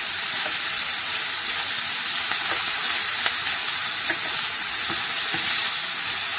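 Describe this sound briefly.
Chopped bacon sizzling in a stainless steel pan with no oil added, frying in the fat it is starting to render, while a wooden spoon stirs it across the pan. A steady high hiss with faint scattered small clicks.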